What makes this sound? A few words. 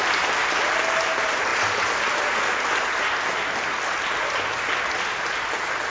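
audience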